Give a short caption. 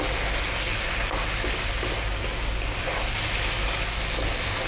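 Beef and chopped fresh tomatoes sizzling steadily in a nonstick frying pan while a wooden spoon stirs them.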